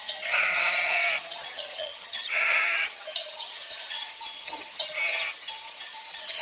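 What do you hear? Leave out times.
Flock of sheep bleating: a run of wavering, quavering calls from several animals, some overlapping.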